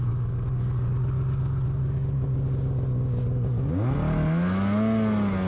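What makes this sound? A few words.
snowmobile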